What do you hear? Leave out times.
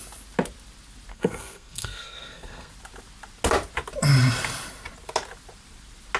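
Irregular clicks and short scrapes of a screwdriver and hands working screws out of the black plastic base of a Nespresso CitiZ coffee machine.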